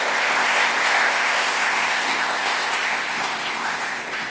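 Audience applauding in a hall, a steady spell of clapping that fades near the end.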